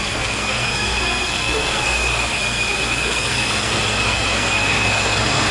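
Electric Art-Tech 400-class coaxial RC helicopter in flight: a steady high whine from its motors and rotors, the pitch wavering slightly as the throttle changes.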